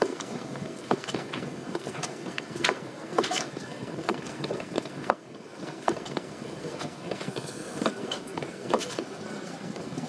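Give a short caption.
Food-stall clatter: many irregular clicks and light knocks over a steady background hiss.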